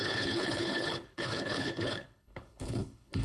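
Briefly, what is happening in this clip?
Electric mini food chopper's motor chopping leeks: a long run.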